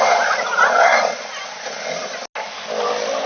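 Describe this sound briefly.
A small motorcycle running as it is ridden slowly through a crowded street, mixed with street noise.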